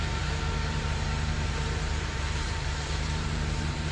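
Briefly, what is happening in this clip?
Trackless MT6 tractor's engine and front-mounted snowblower running steadily while throwing snow, the sound slowly fading as the tractor moves off up the road.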